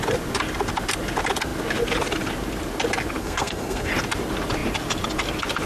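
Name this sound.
computer keyboard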